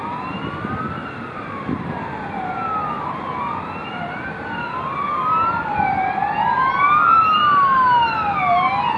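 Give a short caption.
Several police sirens wailing at once, each slowly rising and falling out of step with the others, over road traffic. The sirens grow louder as the escort approaches and passes.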